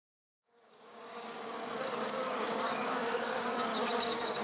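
Honeybees buzzing around their hive: a dense, steady hum of many wingbeats that fades in about a second in.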